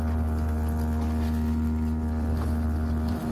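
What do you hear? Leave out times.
ATV engine running steadily at low road speed, a constant drone heard from close behind.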